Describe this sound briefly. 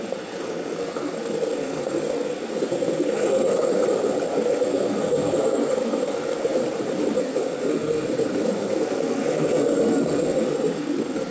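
Continuous underwater bubbling and gurgling, swelling now and then, from air streaming out of sea-walk diving helmets.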